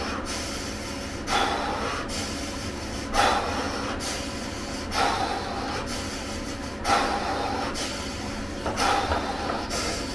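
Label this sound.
breathing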